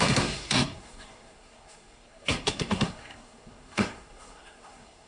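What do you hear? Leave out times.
Doorframe pull-up bar creaking and clicking against the door frame under a man's weight as he pulls up and shifts from side to side. The sounds come in several bursts of rapid clicks with quiet between them.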